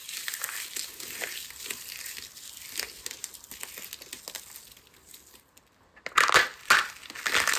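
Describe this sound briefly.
Dry, hardened soap crushed and crumbled by hand: dense crunchy crackling as brittle soap breaks apart. Later, hollow soap shells packed with glitter are squeezed to pieces in the palms.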